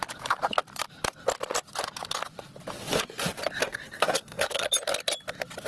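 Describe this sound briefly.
Brass and bronze offcuts and fittings clinking and rattling against one another as a hand rummages through a metal storage drawer: a busy stream of irregular metallic clinks.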